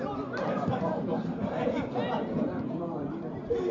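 Several voices calling and talking over one another: footballers shouting to each other on the pitch, with spectators chattering.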